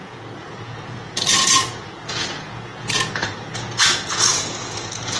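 Chana dal (split chickpeas) tipped into a nonstick pan of hot oil: a few short crackling bursts as the lentils land and sizzle, with a sharp click about four seconds in.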